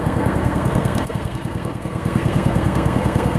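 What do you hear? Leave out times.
Single-cylinder diesel engine of a Kubota two-wheel walking tractor chugging steadily under way with a fast, even beat, pulling a loaded trailer.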